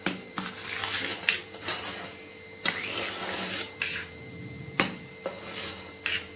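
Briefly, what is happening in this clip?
Table knife scraping and smoothing whipped cream frosting around a cake in repeated short strokes.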